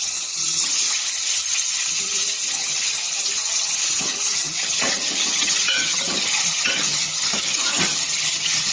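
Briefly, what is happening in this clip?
Chopped tomatoes and onion-garlic-ginger masala sizzling in hot oil in a metal pot while being stirred with a steel spoon.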